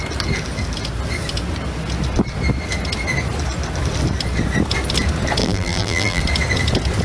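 Open safari jeep driving over a bumpy dirt forest track: a steady low engine and road rumble, with frequent rattles and knocks from the rough ride.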